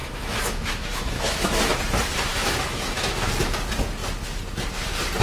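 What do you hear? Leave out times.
Rustling and crinkling of a thin foam packing sheet and plastic parts bags being handled and pulled aside in a cardboard box.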